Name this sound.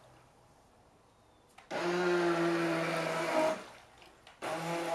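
RC boat motor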